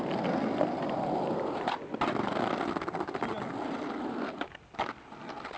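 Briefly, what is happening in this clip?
Skateboard wheels rolling on an asphalt road, the noise rising and falling as the board speeds up and slows, with a few sharp clicks along the way. It is heard off a worn, crackly VHS tape.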